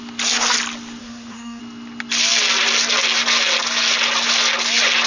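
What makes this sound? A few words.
RC jet ski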